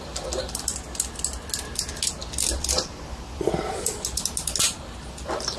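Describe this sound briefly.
Small clicks and rattles of a stripped-down Yashica Electro 35 GSN rangefinder being handled.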